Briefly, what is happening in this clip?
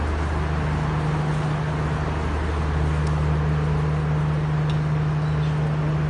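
Steady low mechanical hum with a constant noisy wash over it, in the echoing stairwell of a railway station; the hum briefly drops out a couple of times.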